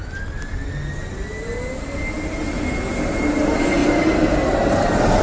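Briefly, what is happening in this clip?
V3A-93-CH-PPC articulated tram coming alongside at close range.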